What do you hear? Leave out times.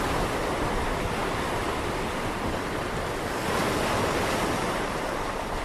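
Sea waves surging and washing back.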